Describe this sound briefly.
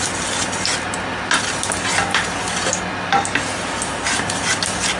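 Wooden spatula rubbing and knocking against a granite-coated wok as oil is spread around the pan, with a few sharp clacks.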